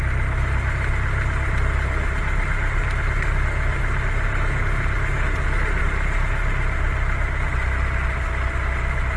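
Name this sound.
aircraft engine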